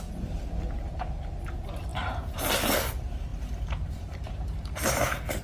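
Spicy instant noodles being slurped off chopsticks in three short slurps: one at the start, one about three seconds in and one near the end. Small clicks of chopsticks and chewing come in between.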